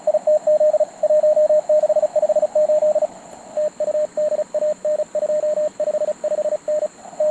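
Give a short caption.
Morse code from a Mountain Topper MTR4B QRP transceiver: a CWT exchange of call signs, names and member numbers keyed back and forth. Two signals sit at slightly different pitches over a steady band hiss.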